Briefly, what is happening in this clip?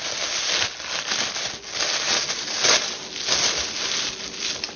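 Red tissue paper crinkling and crackling as a small wrapped item is unwrapped by hand, with a few sharper snaps among the steady crinkle.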